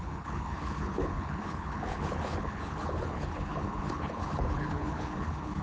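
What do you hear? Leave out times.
Soft rustling and crackling of a bread roll's crust as hands squeeze and handle it.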